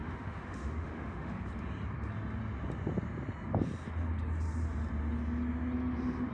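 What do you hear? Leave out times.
Road noise from a moving car.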